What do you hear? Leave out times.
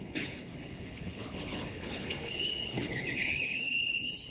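Train wheels clicking over rail joints as railway cars roll slowly along.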